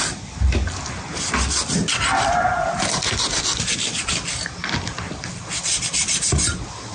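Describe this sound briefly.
Large kitchen knife cutting and scraping raw beef away from a leg bone on a wooden board: irregular rasping strokes.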